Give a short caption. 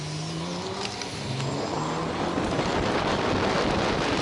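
Wind rushing over a bike-mounted camera's microphone.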